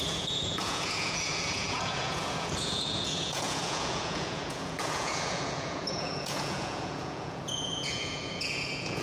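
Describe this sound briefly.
Badminton doubles rally in a large hall: sharp racket strikes on the shuttlecock, echoing, with short high squeaks of shoes on the court mat between shots.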